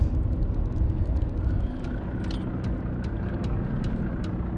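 Sportfishing boat's engine running steadily with a low drone, with wind buffeting the microphone about the first second.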